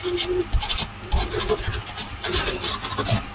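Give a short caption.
Foam sponge dauber dabbing and scrubbing acrylic paint through a plastic stencil onto paper: a faint run of quick, soft scratchy taps.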